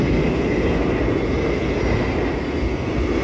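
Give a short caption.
Electric express train passing on the rails.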